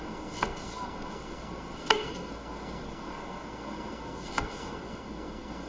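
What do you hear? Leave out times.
Kitchen knife cutting limes on a wooden chopping block.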